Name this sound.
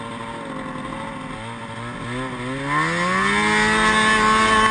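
snowmobile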